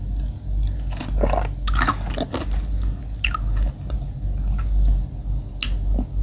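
Close-up chewing of soft bread with a spread that has a grainy texture: scattered small wet mouth clicks and faint crunches.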